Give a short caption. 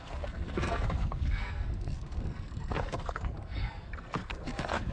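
Wind buffeting the microphone in irregular gusts with a deep rumble, over water slapping against the hull of a drifting jet ski.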